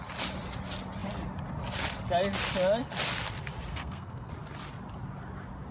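Footsteps crunching through dry fallen leaves on a rocky trail, several steps in the first three or so seconds. A short snatch of voice comes about two and a half seconds in.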